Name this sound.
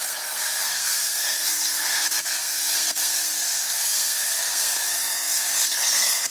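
arc gouging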